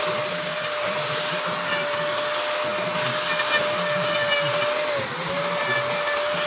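Handheld electric power carving tool running steadily with a high whine while cutting rosewood, a hiss of grinding under it; the whine sags briefly about four and a half seconds in.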